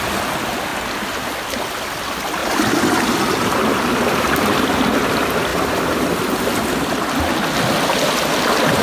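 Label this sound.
sea waves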